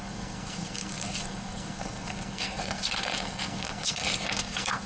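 Paper pages of a hardcover picture book rustling, with short irregular clicks and flaps as the book is handled and its pages turned, busiest in the second half; a steady low hum runs underneath.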